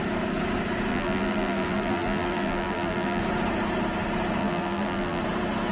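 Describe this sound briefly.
Steady drone of running diesel machinery in a ship's engine room, including Yanmar diesel generator sets.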